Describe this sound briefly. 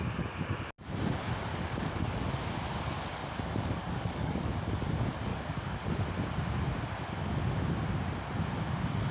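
Small waves breaking and washing up on a sandy beach, with wind rumbling on the microphone.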